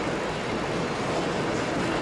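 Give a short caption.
ICE high-speed train cars rolling past close by.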